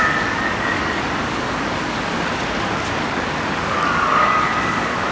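Steady urban background noise of distant traffic, with a faint far-off siren sounding at two pitches near the start and again in the last couple of seconds.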